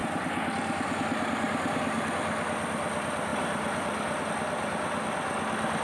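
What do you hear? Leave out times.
Mobile rice mill running steadily as it mills paddy into rice, with a continuous engine-and-machine drone.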